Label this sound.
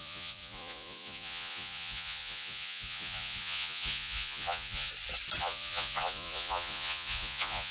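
frying pan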